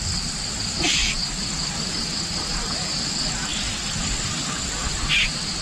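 Steady, faint high-pitched trilling of a summer insect chorus, with two short bursts of hiss, one about a second in and one near the end.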